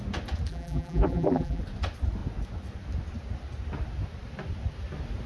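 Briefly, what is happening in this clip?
Footsteps and shifting weight on a plywood bed slide in a pickup bed: scattered light clicks and knocks.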